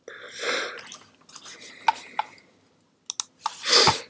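A few quiet clicks like a computer mouse being pressed, with soft short noises between them and a louder one at the end.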